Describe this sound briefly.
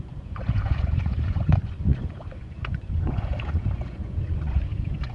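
Shallow muddy water sloshing and splashing as a person wades and digs with a spade, in irregular bouts, with occasional short knocks and scrapes of the spade in the mud.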